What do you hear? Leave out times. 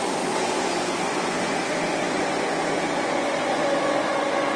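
Running noise inside a JR Kyushu 305 series electric train's motor car: a steady rumble of wheels on rail with whining motor and inverter tones.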